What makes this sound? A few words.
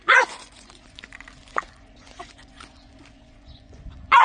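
dog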